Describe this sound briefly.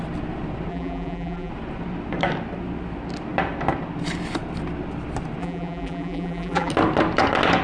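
Small plastic paint jars clicking and knocking against each other and the tabletop as they are taken out of a cardboard box and arranged.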